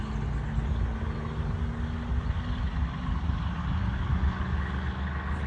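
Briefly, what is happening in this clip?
Diesel engine of a 400-odd horsepower Scania T-cab tipper lorry running steadily as the truck pulls away, a low, even purring.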